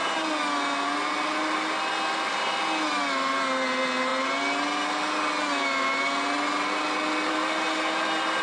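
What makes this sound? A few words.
meat grinder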